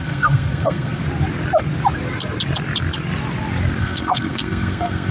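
Grey francolin foraging: several faint, short squeaky notes that slide downward in pitch, mixed with sharp little clicks and rustles as it pecks at dry grass and sand.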